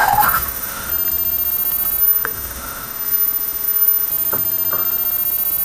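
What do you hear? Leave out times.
Handling noises on a hobby desk.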